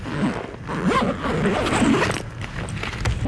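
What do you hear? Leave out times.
Jacket fabric rustling and scraping against the camera microphone while walking through snow.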